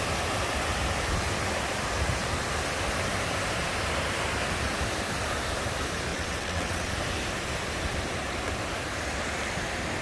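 Steady rushing of the Triberg waterfalls' stream cascading over rocks.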